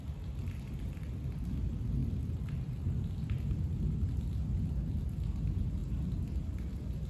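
Heavy rain falling with a low rolling rumble of thunder that swells about two seconds in and carries on, with a few sharp drop ticks standing out.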